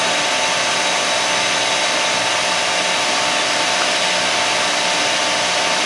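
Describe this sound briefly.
Ingersoll double-column CNC planer mill running under power: a steady whirring noise with a few steady mid-pitched tones that does not change.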